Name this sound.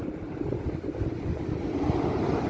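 surf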